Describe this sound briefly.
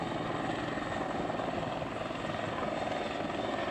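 Boeing 737-400's CFM56-3 turbofan engines running at taxi power.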